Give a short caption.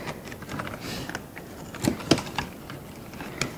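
Scattered small plastic clicks and taps as hands handle the gimbal assembly and wiring inside an opened FrSky Taranis X9D radio transmitter case, irregular and faint.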